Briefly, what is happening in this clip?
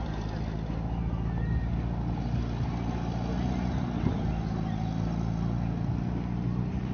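A vehicle engine idling steadily, with voices in the background.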